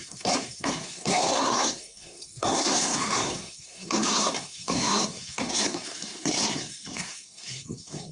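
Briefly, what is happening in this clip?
A steel spoon stirring and scraping a thick tamarind masala that is frying and sizzling in oil in a pan, cooking down until the oil separates. The scraping strokes come one after another.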